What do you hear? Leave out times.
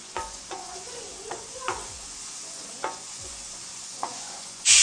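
Onions frying in oil, stirred with a spatula in small clicks and scrapes.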